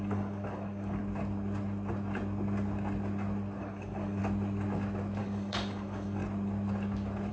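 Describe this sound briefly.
Front-loading washing machine running a wash: a steady motor hum as the drum turns, with light clicks and taps from the tumbling wet load.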